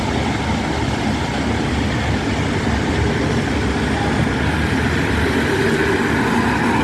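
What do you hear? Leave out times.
Road vehicles passing on a wet road.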